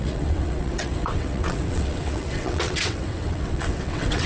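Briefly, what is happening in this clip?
Scattered clicks and clinks of kitchen handling: a jar and its plastic lid moved about.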